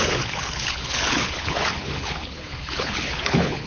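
Outrigger canoe paddle blades going into and pulling through the water in repeated splashing strokes, the loudest about three and a half seconds in, over a steady rumble of wind on the microphone. The blades slap in on entry, which the coach calls cavitation from hitting the water instead of setting the blade first.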